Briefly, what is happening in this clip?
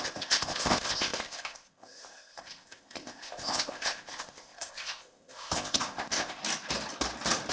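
Rapid flurries of punches landing on an 80 lb Tuf-Wear heavy boxing bag.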